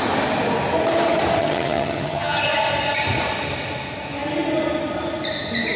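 Badminton play in a large, echoing sports hall: a few sharp hits of rackets on the shuttlecock, with players' voices calling and talking throughout.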